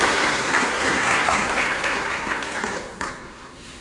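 Audience applauding: a dense patter of many hands clapping that thins out and dies away about three seconds in, with a last lone clap.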